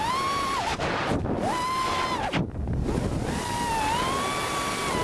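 FPV quadcopter's Cobra 2204 2300KV motors and propellers whining, the pitch rising and falling with the throttle, over wind rushing on the onboard camera's microphone. The whine cuts out briefly twice, about a second and a half and two and a half seconds in.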